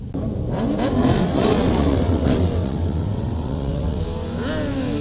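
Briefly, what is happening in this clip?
Several sport motorcycle engines revving and accelerating away together, their pitches rising and falling through gear changes.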